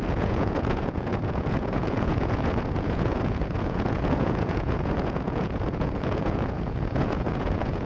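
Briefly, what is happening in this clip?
Steady wind noise buffeting a GoPro's microphone on a Harley-Davidson motorcycle at highway speed, with the bike's V-twin engine and road noise running beneath it.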